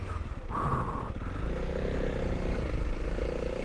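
Honda CRF300L's single-cylinder four-stroke engine running as the dirt bike is ridden on a trail. It dips briefly about half a second in, then holds a steady note.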